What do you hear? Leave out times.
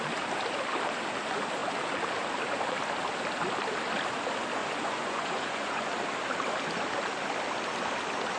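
Shallow rocky stream flowing steadily over stones: an even rush of water made up of many small splashes.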